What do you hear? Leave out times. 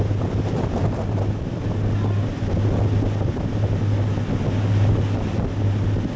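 Motorboats running at speed on open water: a steady low engine drone with the rush of the wake and spray, and wind buffeting the microphone.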